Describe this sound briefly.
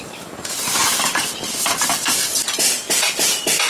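Kitchen utensils and dishes being handled.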